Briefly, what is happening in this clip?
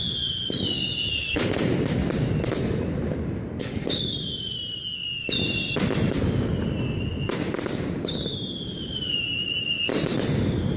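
Mascletà fireworks.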